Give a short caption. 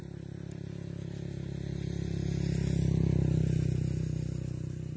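A motor vehicle passing by.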